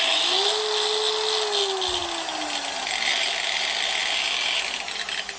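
Makita 9566CV SJS variable-speed angle grinder running free with no load. Its whine slides down in pitch as the speed is turned down, and its load-compensating speed control lets it sag and then picks it back up.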